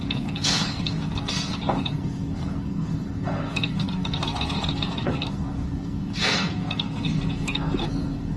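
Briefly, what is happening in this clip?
Zoyer ZY988-3D overlock (merrow) sewing machine running as it stitches the edge of a perforated shoe upper: a steady hum with light clicks and a few short hissing rushes.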